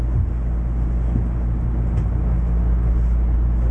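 Steady low hum and rumble of background room noise, unchanging throughout, with a faint knock about half a second in.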